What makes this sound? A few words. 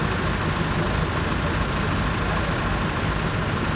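truck engine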